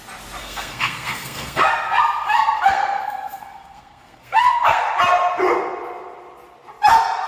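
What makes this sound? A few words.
dog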